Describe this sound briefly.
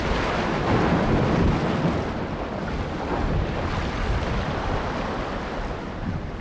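Small waves washing against jetty rocks, with wind buffeting the microphone.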